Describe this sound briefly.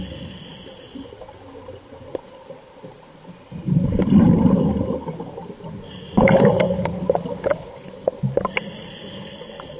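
Scuba diver breathing through a regulator underwater.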